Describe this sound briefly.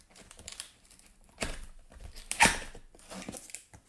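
Cardboard box of a Cricut Maker 3 being opened by hand: flaps pulled and folded back, cardboard scraping and crinkling, with irregular thunks and knocks.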